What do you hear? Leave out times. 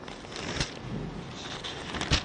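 Paper pages of a Bible rustling and flicking as they are leafed through to find a passage, in a string of short crisp rustles.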